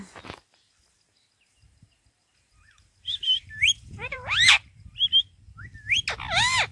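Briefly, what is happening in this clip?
Rose-ringed parakeet (Indian ringneck) calling: short, sharp chirps and whistles in little clusters with pauses between.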